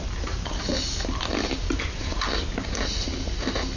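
People chewing Oreo sandwich cookies, faint crunching with scattered small crackles and clicks.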